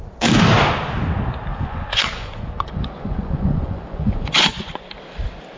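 A shotgun shot about half a second in, with a long echoing tail, followed by two shorter, sharper clacks about two and four seconds later.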